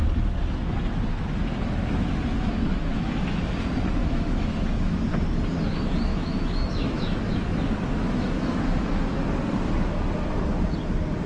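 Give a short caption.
Wind buffeting the microphone and rolling rumble from a bicycle ride along a paved street, a steady low noise.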